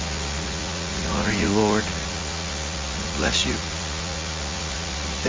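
Steady electrical mains hum, with a couple of short, faint spoken phrases about one and a half and three and a half seconds in.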